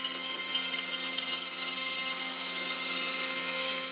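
X-Carve CNC machine's stock Inventables spindle running and routing through plywood: a steady high whine over the hiss of the cutter in the wood. The level drops sharply near the end.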